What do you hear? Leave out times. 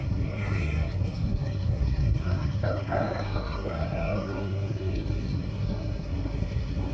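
A rooster crowing several times, each crow a long drawn-out call, over a steady low background rumble.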